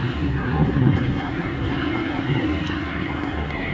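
Crawler crane's diesel engine running with a steady hum while it holds a suspended precast concrete bridge girder, with workers' voices mixed in.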